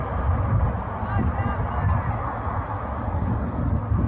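A few faint bird calls, about a second in, over a steady low rumble.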